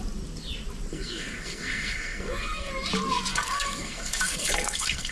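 Water dripping and splashing into a water-filled metal pot of freshly caught fish, with a quick run of small drips and splashes about four seconds in.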